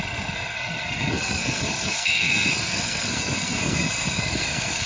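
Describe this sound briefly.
Small electric motors of a radio-controlled model excavator whining steadily while it digs and swings its arm, over a constant low rumble.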